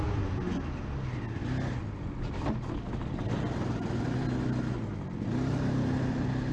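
Rotax two-stroke kart engine running at low revs as the kart rolls slowly off the track, its pitch holding fairly steady with small dips and a slight rise in level near the end.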